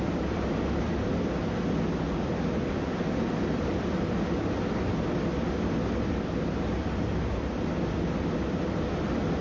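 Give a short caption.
Steady low rumble of a paint spray booth's air system, with the hiss of a compressed-air spray gun spraying a car bumper.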